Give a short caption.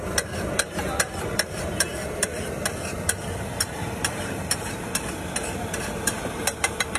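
Metal spatula clattering and scraping on a large flat street-food griddle.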